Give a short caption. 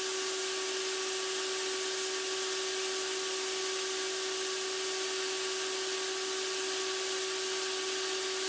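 Sandblasting cabinet in use: a steady hiss from the blast nozzle over a steady humming tone.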